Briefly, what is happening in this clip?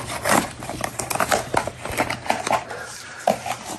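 Plastic wrapping of an L.O.L. Surprise ball crinkling and tearing as it is unwrapped by hand.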